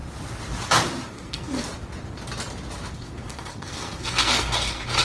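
Plastic candy wrapper crinkling as it is handled and opened, faint at first with one sharp tick about half a second in, then louder and busier near the end.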